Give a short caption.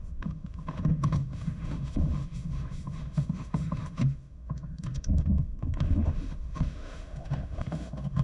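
Cordless drill-driver run in a string of short trigger bursts.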